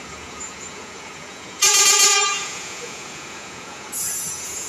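A coach's horn sounds one short, loud blast about two seconds in, lasting under a second. A brief high hiss follows a couple of seconds later.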